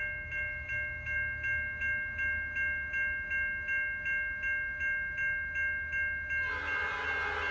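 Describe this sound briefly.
Norfolk Southern SD40-2 locomotive's Nathan P5 air horn sounding the grade-crossing signal.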